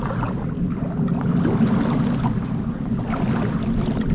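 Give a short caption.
Creek water running steadily, with scattered small splashes.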